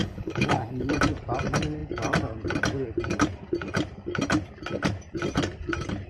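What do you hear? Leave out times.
Small diesel water-pump engine being turned over with its hand crank.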